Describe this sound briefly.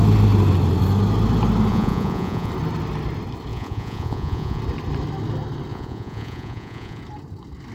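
Pickup truck engine pulling away on a dirt track.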